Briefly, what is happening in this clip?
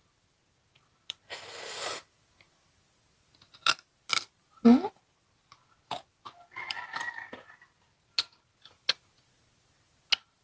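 Close-miked crunching and chewing of crisp young green ambarella fruit coated in chili salt: sharp, crisp crunches at irregular intervals throughout.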